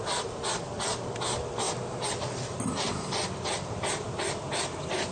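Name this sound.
hedgehog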